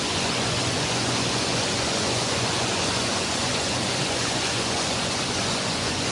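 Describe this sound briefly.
Steady rushing of flowing water from a stream or spring channel, an even hiss with no breaks.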